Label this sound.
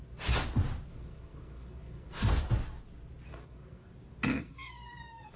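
dog paws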